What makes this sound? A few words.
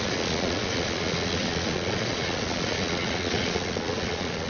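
passenger train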